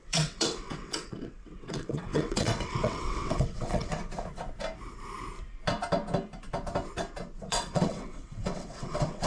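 Irregular small metal clicks and clinks from a screwdriver loosening the mounting screws of a ceiling light fixture, with the loose fixture rattling as it is handled.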